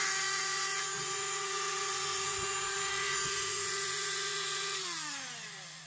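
Ryobi HT20VSK rotary tool's permanent-magnet motor running at speed with a steady high whine, plus the noise of its loose motor field rattling in the housing. About four and a half seconds in it is switched off and winds down, the whine falling in pitch and fading.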